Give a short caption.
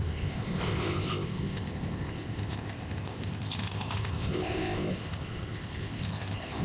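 A 2010 Scion xD being driven down off a car transport's ramps, its engine running steadily.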